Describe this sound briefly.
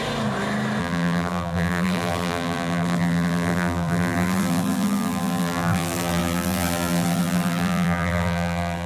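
Ford Super Duty pickup doing a burnout: its engine is held high, with the revs dipping and climbing again several times, over a loud hiss of spinning rear tires.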